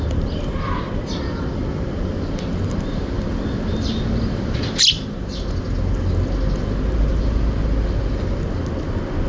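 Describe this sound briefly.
Eurasian tree sparrows chirping.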